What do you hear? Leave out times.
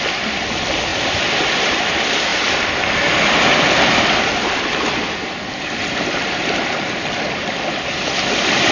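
Small Indian Ocean waves washing onto a sandy beach.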